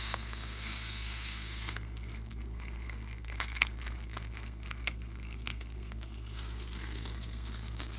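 Air hissing out of an inflated rubber balloon for about two seconds as scissors cut its neck, then a few sharp snips of small scissors cutting through the emptied balloon.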